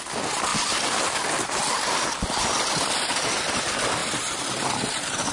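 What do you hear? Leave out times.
Footsteps crunching through snow, with rustling and wind noise on the microphone as the camera is carried along; no steady motor whine stands out.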